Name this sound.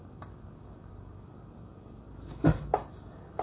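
clicks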